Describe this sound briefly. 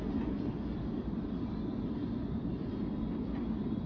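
New York City subway train running through the station.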